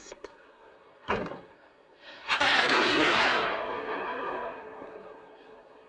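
Ship's distress rocket launched: a short burst, then about a second later a sudden loud rushing whoosh that tails off over the next two seconds.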